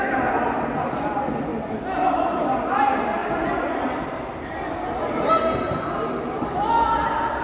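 Indoor futsal play in a large, echoing gymnasium: the ball being kicked and bouncing on the hard court, with players and spectators shouting throughout. One sharper thump stands out a little before five and a half seconds in.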